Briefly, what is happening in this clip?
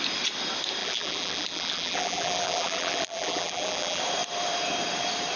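Camp-fire wood being handled and chopped: dry twigs and kindling rustling over a faint hiss.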